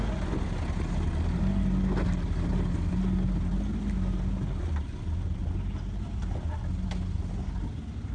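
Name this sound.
pickup truck engine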